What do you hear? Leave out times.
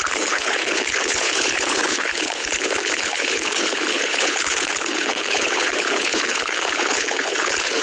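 Steady rain sound: an even, unbroken rushing hiss that doesn't change.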